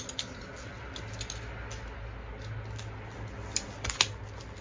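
Fingertips and nails tapping and picking at the plastic shrink wrap on a boxed album: a scatter of light clicks, with two sharper ticks about four seconds in.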